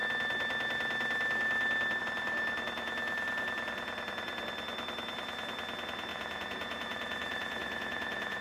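Screw-driven organ console lift running as it lowers the console: a steady high whine over a fast, even rattle.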